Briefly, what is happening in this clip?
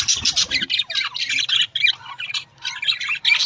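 A group of budgerigars chattering and chirping without pause, a dense mix of short chirps and warbles, swelling into louder bursts of chatter several times.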